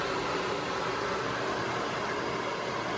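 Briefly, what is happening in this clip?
Handheld hair dryer blowing steadily while drying hair.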